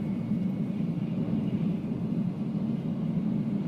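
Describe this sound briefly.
Steady low rumble of a Shinkansen bullet train running at speed, heard inside the passenger cabin.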